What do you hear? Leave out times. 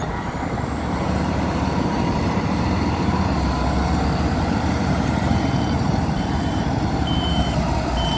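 Diesel engines of a motor grader and a road roller running steadily.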